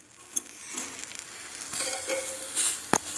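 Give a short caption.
A metal utensil clinking against a pressure cooker's pot as sweet potatoes are turned over on a bed of hot salt.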